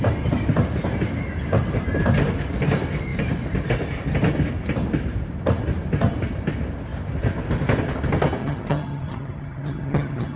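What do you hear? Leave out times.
CFR passenger coaches rolling past close by, wheels rumbling and clacking over rail joints.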